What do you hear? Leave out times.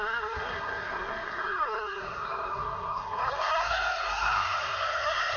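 Fire engine sirens on the move, several overlapping.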